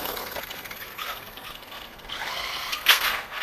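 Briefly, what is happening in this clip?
An RC truck's 3000kV brushless electric motor whines as it accelerates.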